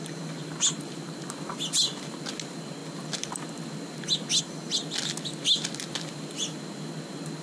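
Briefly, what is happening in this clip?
Small birds chirping in many short, high calls, scattered and irregular, over a steady low background hum.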